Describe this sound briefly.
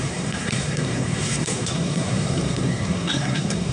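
Portable gas camping burner being lit: a couple of clicks.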